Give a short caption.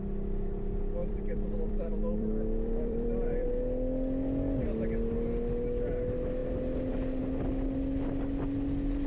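Engine of a 3.0-litre turbocharged inline-six MK5 Toyota Supra under way, heard from inside the cabin. It holds a steady note.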